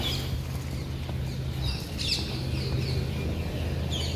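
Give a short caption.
Birds chirping in trees, with a few bursts of short, falling high notes over a steady low hum.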